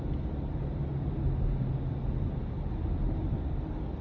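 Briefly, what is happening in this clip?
Car engine running steadily with road and tyre noise, heard from inside the cabin while driving.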